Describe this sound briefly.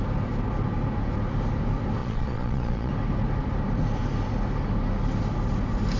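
Steady low hum of a car's running engine heard from inside the cabin, with a few faint ticks.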